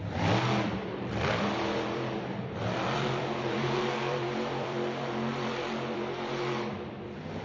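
Bone Shaker monster truck's engine revving hard as the truck drives and turns. The pitch climbs about half a second in and again about two and a half seconds in, holds high for several seconds, then drops back near the end.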